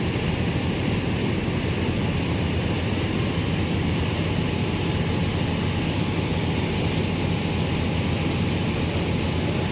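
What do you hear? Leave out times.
A ferry's engines droning steadily at cruising speed, with the rushing of water from its wake.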